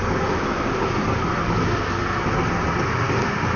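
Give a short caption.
Diesel engine of a LiuGong crawler bulldozer running steadily under load as the machine pushes a blade of sand.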